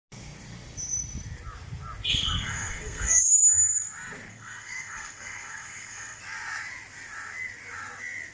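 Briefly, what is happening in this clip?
Birds calling outdoors: a long run of short, harsh, rapidly repeated calls.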